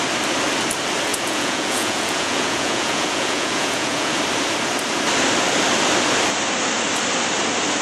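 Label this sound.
river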